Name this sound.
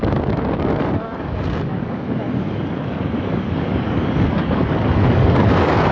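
wind noise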